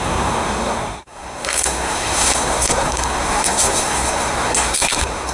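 Paper masking tape being handled and wrapped around a threaded part, giving a string of short, sharp crackles and clicks. Before that, a steady background hiss cuts out about a second in.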